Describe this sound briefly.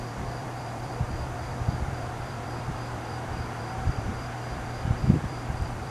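Insects, likely crickets, chirping in a steady high pulsing trill over a steady low hum.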